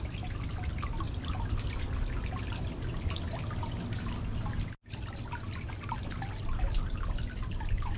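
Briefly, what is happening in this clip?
Spice masala frying in hot oil in a steel karahi: a steady crackling sizzle with a low hum underneath.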